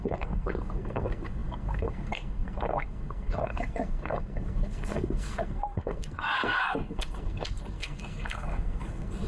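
Close-miked gulping and swallowing of juice from a glass, with many small wet mouth clicks and a short breathy rush about six and a half seconds in. Chewing and biting into food come near the end.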